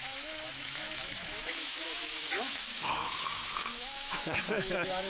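Meat and vegetables sizzling on a round metal griddle over a wood fire, a steady frying hiss that gets louder about two seconds in. A voice is heard briefly near the end.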